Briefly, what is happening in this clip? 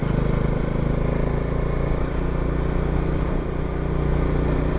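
Bajaj Dominar 400 single-cylinder motorcycle engine running steadily under way, its note dipping briefly a few times as the throttle eases and picks up again.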